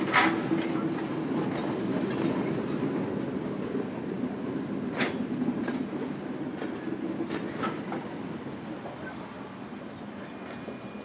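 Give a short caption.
Loaded coal gondola wagons of a freight train rolling past over the rails, with the wheels clacking and knocking at the rail joints.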